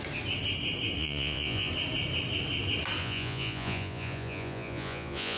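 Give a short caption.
Electric doorbell ringing when its wall button is pressed.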